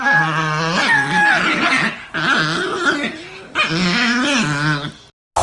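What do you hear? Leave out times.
Two dogs play-growling at each other, long growls and whines that waver in pitch with a few high squeaky notes.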